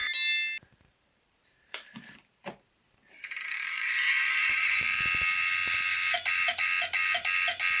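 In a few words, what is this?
hard drive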